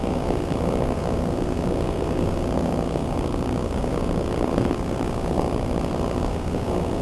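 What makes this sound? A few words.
electrical hum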